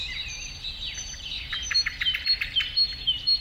Stružinec, Jistebnice, Česko - morning birdscape in the fields
open hilly landscape: fields, and pastures with scattered vegetation; small cottage nearby with occasional traffic, otherwise pretty quiet
recording equipment: Zoom f8n with Audio-Technica BP4025 stereo mic
Jihozápad, Česko